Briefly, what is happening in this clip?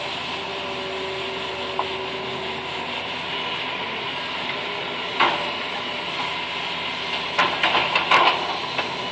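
Excavator heard from inside the cab: the diesel engine runs steadily under a whine that comes and goes as the hydraulics work the arm and bucket.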